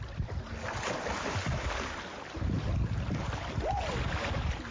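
Wind buffeting the microphone, heavier from about halfway in, over shallow seawater lapping and sloshing around people wading, with a few small splashes.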